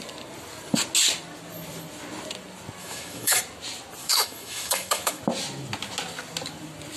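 Scattered short scratches and taps from a hand playing with a cat's paws close to the microphone. The loudest comes about three seconds in, with a quick run of clicks about four and a half seconds in.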